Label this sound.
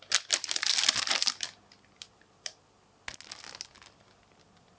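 plastic bag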